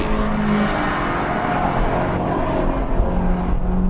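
2013 Scion FR-S, with its 2-litre boxer engine, driving at speed: steady engine sound over loud road noise.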